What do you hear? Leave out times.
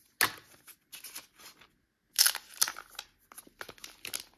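Unboxing handling noise: a scattered series of sharp taps and clicks as smartphones and packaging are picked up and set down on a table.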